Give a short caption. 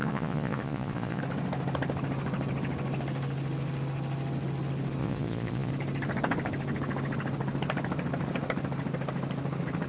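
An engine running steadily at one constant pitch, a low drone with rattling noise over it and a few light ticks.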